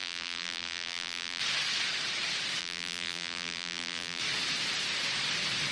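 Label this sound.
rain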